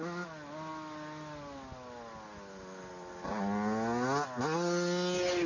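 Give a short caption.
Honda CR125 two-stroke motocross bike approaching and passing at full throttle. The engine pitch climbs and drops back several times as it works up through the gears.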